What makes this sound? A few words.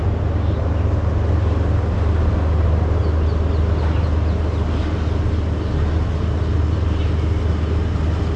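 traffic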